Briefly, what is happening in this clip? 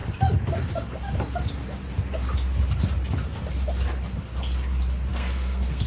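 Central Asian Shepherd Dog puppies walking about on wooden boards: light, scattered clicks of paws and claws on the wood, over a steady low rumble.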